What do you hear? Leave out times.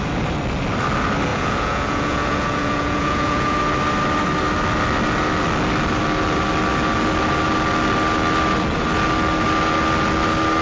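Yamaha R15 V4's 155 cc single-cylinder engine running at high revs under full throttle as the bike pulls slowly toward its top speed, a steady drone over rushing wind.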